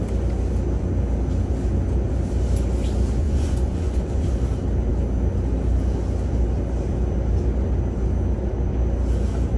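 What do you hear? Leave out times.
Mugunghwa-ho passenger train running along the line: a steady low rumble, with a few faint high clicks scattered through it.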